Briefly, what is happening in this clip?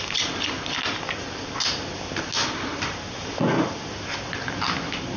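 Small clicks and clatters of handheld laser pointers and their caps being handled and set into cardboard boxes with foam inserts.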